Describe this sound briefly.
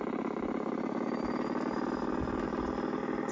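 LGB side-rod diesel model locomotive and its passenger cars running on garden-railway track: a steady mechanical whir of motor and gears with rapid, even clicking of wheels and rods, and a faint whine slowly rising in pitch.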